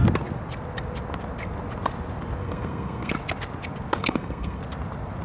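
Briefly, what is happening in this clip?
Tennis rally on a hard court: a tennis ball cracking off strings and bouncing, with running footsteps between.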